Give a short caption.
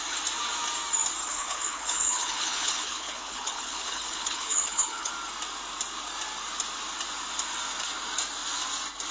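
Street traffic: trucks and cars passing.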